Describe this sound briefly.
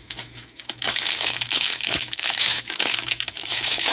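Foil trading-card pack wrappers (Panini Mosaic NFL cello packs) crinkling as the packs are handled and sorted, in rustling clusters with short pauses between.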